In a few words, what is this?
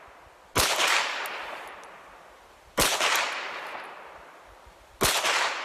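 pistol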